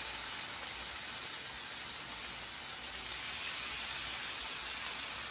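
Pork bacon strips sizzling in a frying pan as they start to cook: a steady, even hiss.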